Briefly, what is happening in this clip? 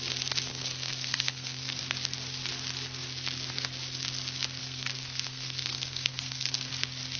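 Surface noise of an old 1930s broadcast recording between items: a dense crackle of fine clicks and hiss over a steady low hum.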